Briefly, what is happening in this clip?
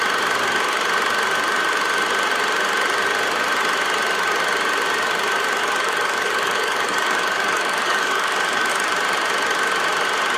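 8mm film projector running steadily: a constant mechanical whir and clatter with a steady high whine.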